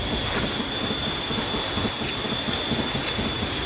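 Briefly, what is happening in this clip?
A steady high-pitched insect drone over low rustling and handling noise.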